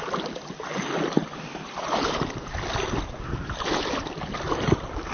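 River water sloshing and lapping close to a camera held at the surface as someone wades, coming in irregular surges, with some wind on the microphone.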